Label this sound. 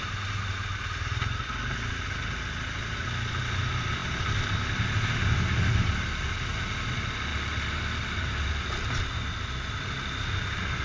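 motorcycle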